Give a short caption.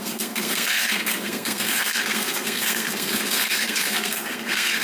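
Stainless-steel plates and a bowl clinking and scraping against each other while dry fusilli pasta rattles as it is scooped and poured between them.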